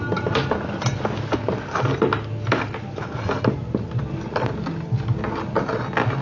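Brass altar candlestick being scrubbed with a scouring pad in a basin of water: irregular scraping with sharp clicks and knocks of metal against the basin, and splashing.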